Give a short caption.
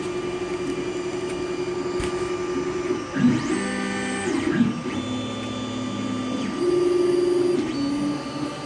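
Creality Ender 3D printer running a print.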